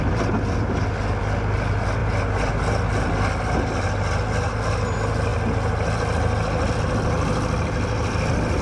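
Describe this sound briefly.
Diesel engine of an older JCB tracked excavator running steadily as it digs and swings loads of dirt.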